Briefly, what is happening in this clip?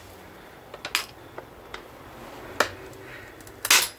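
Clear acrylic (plexiglass) sheet being snapped into small pieces with pliers.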